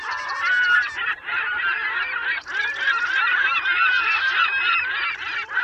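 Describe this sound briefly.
A flock of birds calling at once: a dense chorus of overlapping honking calls.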